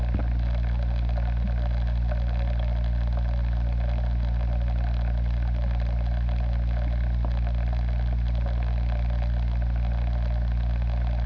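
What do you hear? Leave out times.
A steady low mechanical hum.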